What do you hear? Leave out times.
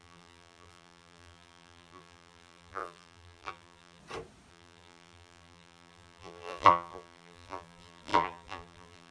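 A wooden spoon tapping and scraping against a clear plastic container while a soft cream cheese mixture is spread inside it.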